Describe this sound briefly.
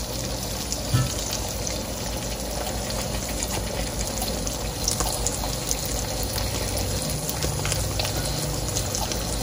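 Eggs frying in butter in a cast iron skillet: a faint, steady sizzle with fine crackling, over a low steady hum.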